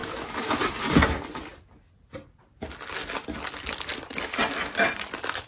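Plastic shrink-wrap crinkling as a wrapped bundle of 45 rpm records is handled. The sound breaks off briefly about two seconds in, then the crinkling and rustling go on.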